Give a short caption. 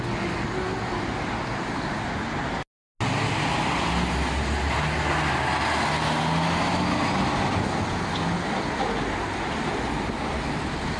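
Road traffic at a busy city intersection: cars and trucks driving through.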